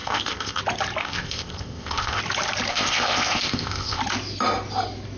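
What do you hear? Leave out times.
Wire whisk beating a runny batter in a glass bowl: faint, irregular liquid sloshing and swishing.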